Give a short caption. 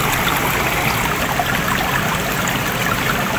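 Stream water flowing steadily.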